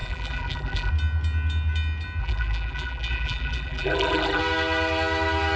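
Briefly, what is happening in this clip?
A grade-crossing bell rings steadily over a low rumble while the approaching Portland & Western diesel locomotive sounds its chime horn: two long blasts.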